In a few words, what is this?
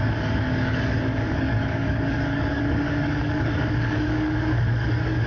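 motorcycle engine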